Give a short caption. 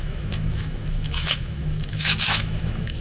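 Dry onion skins being cut and torn off with a small paring knife: irregular short, crisp rasps and snaps, with a low steady hum underneath.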